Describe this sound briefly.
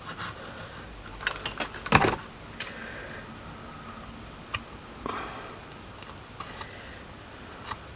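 Intermittent handling sounds of small craft work: taps, clicks and light scrapes as a hot glue gun is used and bamboo skewer pieces are pressed onto a chipboard wall, with several sharper knocks spread through.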